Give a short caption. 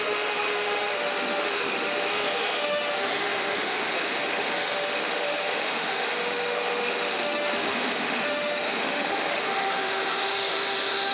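ERW pipe-making mill running: electric drive motors, gearboxes and roll-forming stands giving a loud, steady machine hum and whine with several held tones.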